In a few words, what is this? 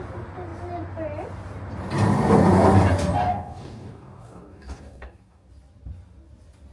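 elevator door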